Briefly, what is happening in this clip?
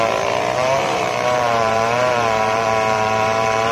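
Two-stroke chainsaw held at high revs while ripping lengthwise along a sengon log, its pitch wavering as the load changes.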